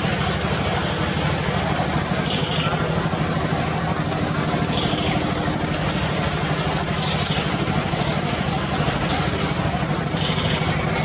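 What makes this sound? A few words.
insects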